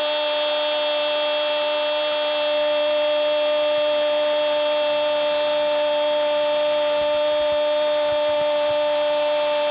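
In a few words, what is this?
commentator voice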